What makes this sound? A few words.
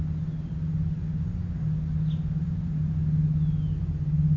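house sparrow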